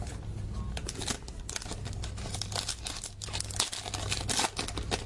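Foil wrapper of a 2014 Panini Elite football card pack crinkling and tearing as hands pull it open, with a dense run of crackles from about one and a half seconds in.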